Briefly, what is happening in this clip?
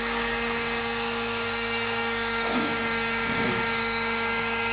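Heat gun switched on and running steadily, its fan motor giving an even hum, while it warms vinyl wrap film along a hood edge.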